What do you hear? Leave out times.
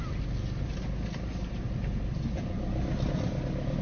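Off-road 4x4's engine running, heard from inside the cab while driving a rutted dirt track.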